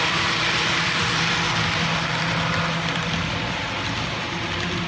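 N scale model train of Atlas 33,000-gallon tank cars rolling past on the track: a steady hiss of small wheels on rail over a low steady hum, easing off a little after about two seconds as the cars move away.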